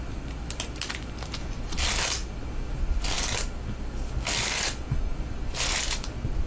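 Foil-wrapped trading-card packs being slid off a stack and dealt out one at a time: a short crinkly swish about every second and a quarter, five times, after a few faint clicks.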